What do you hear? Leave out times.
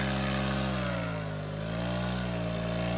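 Polaris RZR Turbo's turbocharged twin-cylinder engine held at high revs in a burnout, spinning the rear tires in place.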